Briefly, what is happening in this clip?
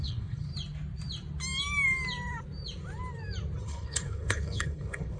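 Two-month-old Persian kittens mewing: a handful of high meows that rise and fall in pitch.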